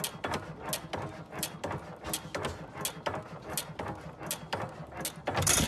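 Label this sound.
stationary engine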